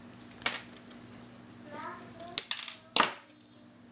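Needle-nose pliers and small plastic crimp-connector sleeves handled on a desk: a series of light clicks and clatters, the loudest about three seconds in.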